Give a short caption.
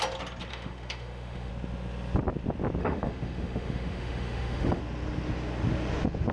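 John Deere 27D compact excavator's diesel engine running steadily while the hydraulics work the boom, arm and bucket, with repeated sharp clanks and knocks from the working gear.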